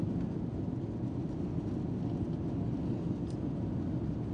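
Steady low rumble of an Airbus A330's jet engines and rushing air, heard from inside the passenger cabin during the climb after takeoff.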